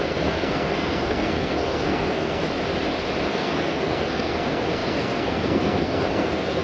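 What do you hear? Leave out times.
Crushed rock pouring steadily from a loading conveyor chute into an open steel freight wagon, a continuous rushing noise with the conveyor running.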